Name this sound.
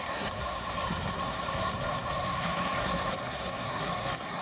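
electric blower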